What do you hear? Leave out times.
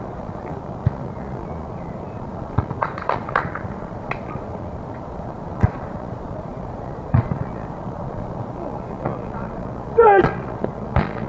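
Beach volleyball being played: sharp slaps of hands and forearms striking the ball.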